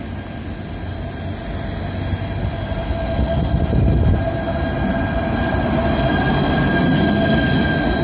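Alstom Citadis 302 tram approaching and passing close on a curved track, its running noise growing louder, with steady high-pitched whine tones over it. A brief low rumble peaks about three and a half seconds in.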